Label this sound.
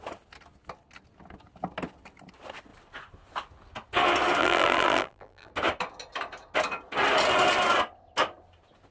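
ATV engine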